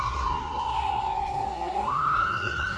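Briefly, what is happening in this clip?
A siren wailing.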